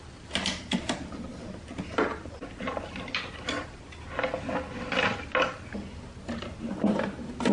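Handling noise from a Sansui power amplifier's parts: wire-harness plugs and a circuit board clicking and rattling, with scattered knocks and scrapes on the metal chassis. The loudest knock comes near the end, as a side panel is pushed onto the chassis.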